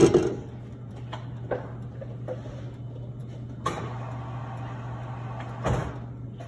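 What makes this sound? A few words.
knocks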